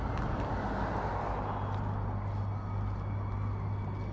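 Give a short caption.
Outdoor street noise: a steady low rumble of road traffic.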